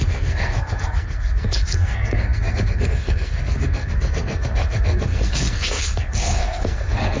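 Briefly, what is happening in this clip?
Coloured pencil scribbling back and forth on paper in a fast, steady run of faint scratchy strokes.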